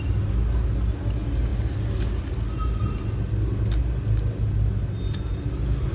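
A person sucking and chewing the flesh of a ripe lemon, with a few short, sharp mouth clicks heard over a steady low rumble.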